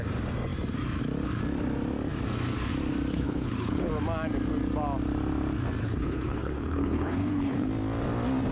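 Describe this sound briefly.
Honda CRF250F four-stroke single-cylinder dirt bike engine running under load, its revs rising and falling as it is ridden around a dirt track, with wind on the helmet microphone.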